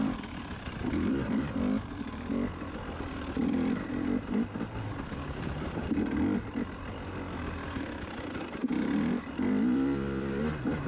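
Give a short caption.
Dirt bike engine revving in repeated bursts as the throttle is opened and closed, its pitch rising with each burst and dropping back between them, while the bike rides a rough trail.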